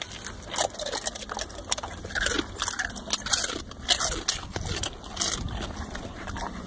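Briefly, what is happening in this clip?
Dogs crunching and chewing chips: a run of short, crisp crunches at an uneven pace.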